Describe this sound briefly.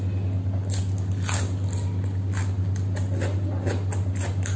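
Close-miked eating sounds: crisp crunching bites and chewing, with fingers working rice on a steel plate, as a string of small sharp clicks.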